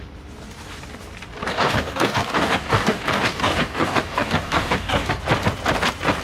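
Fabric travel cover of a Thule Tepui rooftop tent being pulled and worked down over the folded tent. The stiff fabric rustles in a quick run of strokes, several a second, starting a little under two seconds in.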